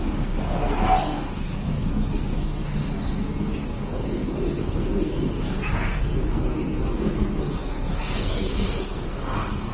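Electric CNC panel bender running, a steady hiss with a low rumble as its manipulator feeds a steel sheet in under the clamp and bending blades. The hiss grows louder about three-quarters of the way through.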